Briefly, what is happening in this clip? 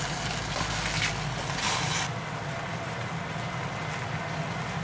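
Kitchen cooking sounds: a steady low hum with occasional clicks and knocks.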